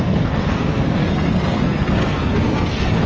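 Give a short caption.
Heavy, steady wind buffeting a helmet-mounted action camera's microphone, as on a moving motorbike.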